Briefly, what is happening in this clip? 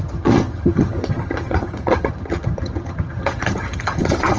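Plastic-wrapped trading-card packs and a cardboard card box being handled and opened, quiet crinkling and rustling in irregular spells with small clicks and taps.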